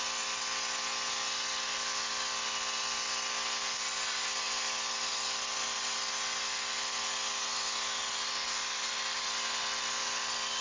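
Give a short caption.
CNC plasma cutter cutting steel plate.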